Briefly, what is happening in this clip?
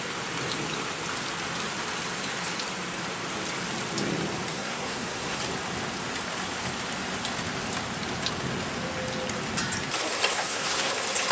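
Heavy hail falling hard, a dense hiss of hailstones striking the ground and roofs, with many sharp ticks of single stones.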